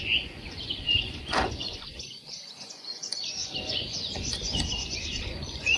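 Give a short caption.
Small birds chirping and twittering.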